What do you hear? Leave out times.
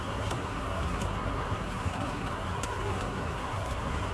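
Steady running noise inside the cabin of a Renfe AVE S-102 (Talgo 350) high-speed train at speed: a low rumble and hiss with a faint steady whine.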